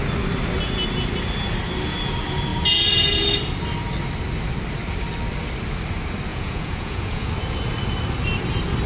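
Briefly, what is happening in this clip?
Steady city traffic of motor scooters and cars passing on a rain-wet road.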